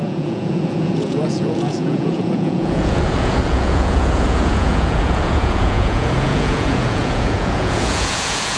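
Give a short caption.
Outdoor airport-apron ambience: a steady low hum, with voices mixed in and with breaks where the shots change.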